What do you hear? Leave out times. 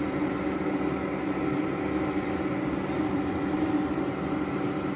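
Steady mechanical hum with several constant tones, unchanging throughout, with a few faint clicks.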